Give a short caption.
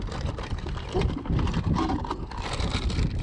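Rustling, scraping and light knocks from gear being handled and rummaged through in a tackle bag on a boat deck, over a steady low rumble.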